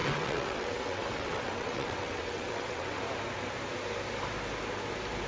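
Automatic bottle packing line running: the chain conveyor and machine motors give a steady mechanical hum and whir with a faint steady tone. A brief louder rush of noise comes right at the start.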